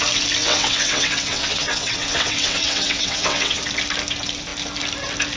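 Battered sturgeon chunks deep-frying in hot oil in an electric countertop deep fryer: a dense, steady bubbling hiss dotted with small crackles. It starts abruptly, with a faint steady hum underneath.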